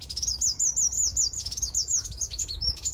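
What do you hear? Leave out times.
Copper-throated sunbird calling.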